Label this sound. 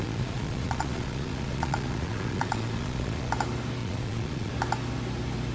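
clicks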